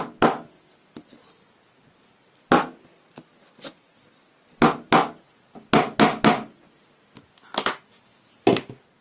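A mallet striking a multi-prong leather stitching chisel, punching stitching holes through a strip of leather on a punching board: about ten sharp knocks, in ones, pairs and a run of three.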